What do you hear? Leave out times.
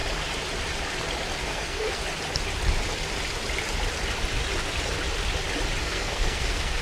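Small garden waterfall splashing steadily into a koi pond, with a low rumble of wind on the microphone.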